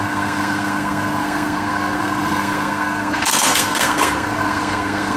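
Steady machine hum in a home machine shop, holding several fixed tones. A short cluster of sharp metallic clicks and knocks comes about three and a half seconds in.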